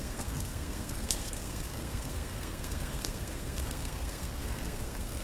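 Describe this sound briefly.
Steady outdoor hiss and low rumble of a snowstorm, with scattered faint ticks and crackles throughout.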